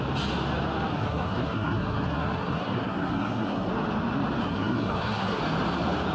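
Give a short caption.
Loud, steady city street traffic and construction-site din.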